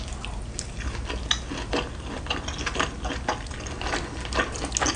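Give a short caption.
Close-miked eating of Chapagetti black-bean noodles: a run of wet chewing and smacking sounds.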